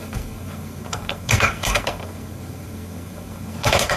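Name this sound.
keyboard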